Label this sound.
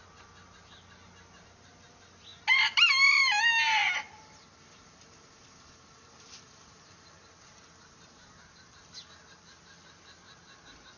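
rooster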